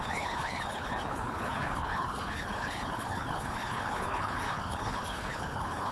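Geese honking, a continuous chorus of calls that rise and fall a few times a second.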